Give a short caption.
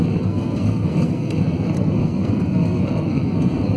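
Steady low roar of engine and airflow noise inside the cabin of an Airbus A320-family airliner descending on approach.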